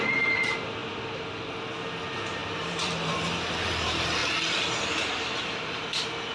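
Steady background noise with a faint constant hum, and a few light clicks near the end.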